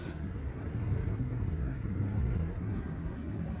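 Steady low outdoor background rumble, with a brief noise right at the start.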